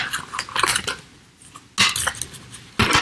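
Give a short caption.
Tarot cards being handled: three sharp taps, with light crackling and rustling between them.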